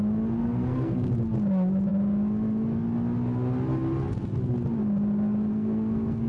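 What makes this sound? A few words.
car exhaust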